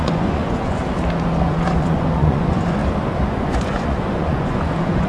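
Norfolk Southern diesel locomotive engine running with a steady low hum.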